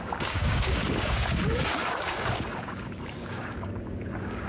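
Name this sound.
splashing water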